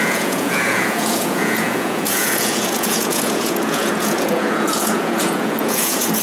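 Water boiling hard in a steel pot with basmati rice in it: a steady bubbling and hiss, with a few light ticks and rattles.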